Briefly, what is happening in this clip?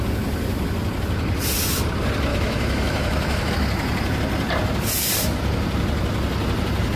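Diesel truck engine idling with a steady low rumble.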